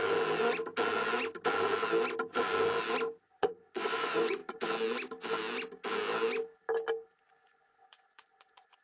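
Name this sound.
impact wrench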